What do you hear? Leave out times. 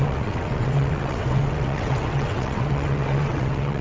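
A small motorboat's outboard motor running steadily under way: an even low hum over a constant hiss of water moving past the hull.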